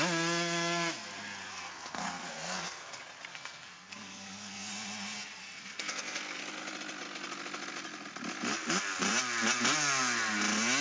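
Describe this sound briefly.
Kawasaki KX80 two-stroke motocross engine revving hard and repeatedly as the bike is ridden, its pitch climbing and dropping again and again with the throttle and gear changes. It gets quieter and louder in turns as the bike rides away and comes back.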